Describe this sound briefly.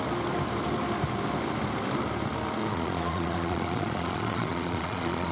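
Steady drone of a propeller aircraft's engine, holding one pitch.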